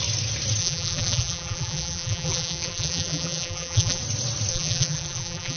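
Kitchen tap running steadily into the sink while strawberries are rinsed in plain water under it.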